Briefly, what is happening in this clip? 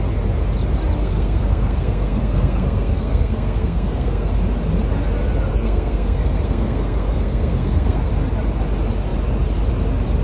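Steady outdoor background noise, heaviest in the low end, with a few short, faint, high chirps scattered through it.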